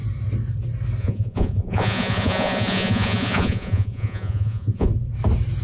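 Tap water running into a sink for under two seconds, starting and stopping abruptly, with a few sharp knocks before and after it.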